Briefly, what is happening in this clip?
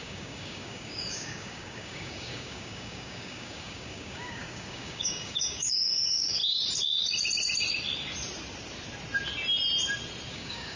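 A big cat roaring.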